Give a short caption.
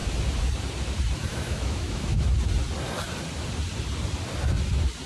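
Irregular low rumbling of movement and handling noise on a body-worn camera microphone, with faint rustling and a few light clicks.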